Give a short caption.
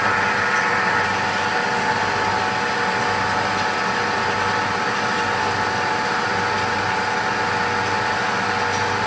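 Metalworking lathe running steadily, spinning a steel tube supported in a plywood steady rest, with a steady multi-tone whine and a low, evenly repeating throb.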